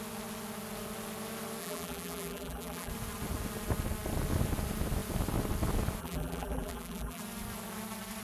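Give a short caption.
Xiaomi drone's motors and propellers whining steadily, picked up by the drone's own microphone.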